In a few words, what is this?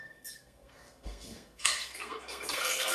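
liquid pouring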